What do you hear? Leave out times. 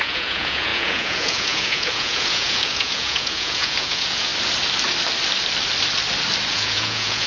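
Heavy hailstorm with rain: a dense, steady patter of hailstones striking parked cars and the pavement, with the hits on the car bodies loud.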